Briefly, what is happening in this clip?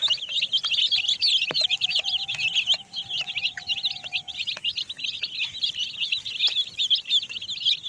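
A crowd of baby chicks peeping nonstop, many high, short cheeps overlapping at once.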